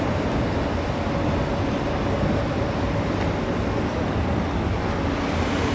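Steady mechanical hum of running engines: a low rumble with a faint steady tone above it, unbroken throughout.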